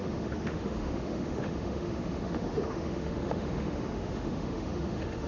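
Steady low rumble around a small fishing boat on the water, with scattered faint light clicks as longline hooks are hung on the hook rack.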